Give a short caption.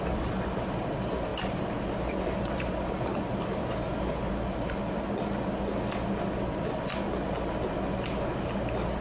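A person chewing food close up and eating rice with her fingers, with faint mouth clicks and smacks scattered through, over a steady low room hum.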